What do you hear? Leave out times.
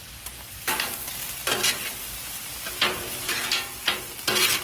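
Ground meat and onions sizzling on a hot flat-top griddle, while metal spatulas scrape and clack against the steel plate in quick runs of strokes. The scraping comes in two spells, with a stretch of plain sizzling between them.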